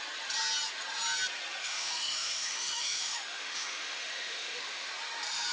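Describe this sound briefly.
Angle grinder's abrasive disc grinding the edge of a steel blade, a steady harsh grinding hiss whose high part drops away briefly several times as the pressure on the disc changes.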